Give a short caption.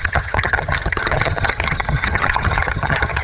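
Heavy tropical downpour: a dense crackle of rain spattering close to the microphone, mixed with splashes and knocks from a mountain bike riding fast over a wet, muddy trail.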